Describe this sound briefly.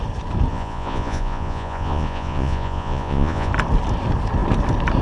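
Wind buffeting the microphone of a bicycle-mounted action camera as the bicycle rolls along a rough dirt road, its tyres rumbling over the ground.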